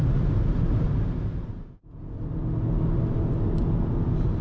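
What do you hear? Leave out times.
Inside the cabin of a BMW X2 xDrive20i at Autobahn speed: steady heavy wind and tyre noise over the 2.0-litre turbocharged four-cylinder engine.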